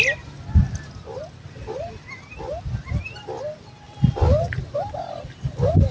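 Grey francolin (white teetar) giving a run of short, soft rising notes, about one every half second, with a brief higher falling chirp at the very start. A few low thumps are mixed in.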